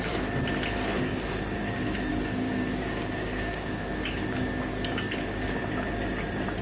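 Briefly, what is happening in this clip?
Breaded chicken breast shallow-frying in hot oil in a wok: a steady sizzle over a constant background hum.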